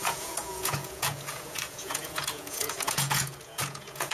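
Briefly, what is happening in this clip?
Irregular plastic clicks, taps and rattles as parts of an opened HP inkjet printer's plastic chassis and paper-feed assembly are handled and pressed into place.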